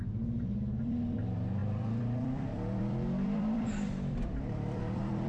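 Turbocharged Subaru Impreza flat-four with a VF22 turbo accelerating, heard from inside the cabin: the engine note climbs, drops about three and a half seconds in at a gear change, and climbs again.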